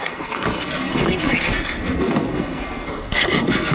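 Scraping, knocking handling noise and wind on the microphone while an angler in a kayak cranks a baitcasting reel against a hooked bass, with a louder scuffle a little before the end.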